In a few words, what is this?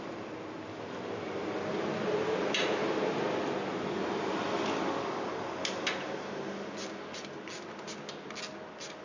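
ratchet wrench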